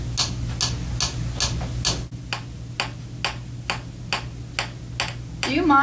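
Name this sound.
tapping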